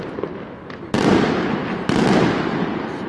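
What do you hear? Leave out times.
Aerial fireworks shells bursting one after another in a professional display, sometimes in quick clusters.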